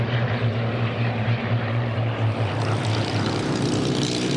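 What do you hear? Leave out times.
Rolls-Royce Merlin V12 piston engines of Spitfires and Hurricanes flying in formation: a loud, steady propeller drone.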